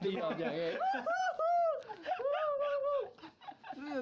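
Young men's voices laughing and calling out, with several high-pitched, drawn-out vocal sounds in the middle.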